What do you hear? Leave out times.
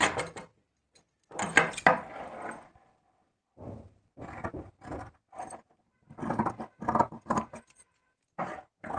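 Tailor's shears cutting through folded lining cloth.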